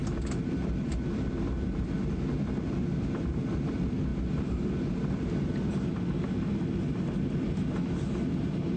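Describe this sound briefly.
Jet airliner cabin noise while taxiing: a steady low hum and rumble from the engines and the rolling airframe.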